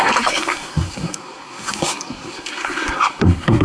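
Water trickling and lapping at a kayak, then a cluster of loud knocks and rubbing close to the camera about three and a half seconds in as a fishing rod is grabbed and handled.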